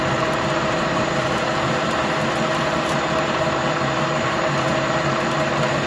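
Okuma engine lathe running and turning a metal shaft under a cut: a steady mechanical hum with several steady tones over an even noise.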